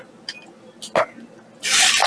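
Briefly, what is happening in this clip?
Wrapping and cover sheet of a rolled diamond-painting canvas crinkling and rustling as hands unroll it and peel it open. A few sharp ticks come first.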